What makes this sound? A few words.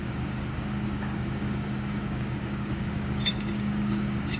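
spoon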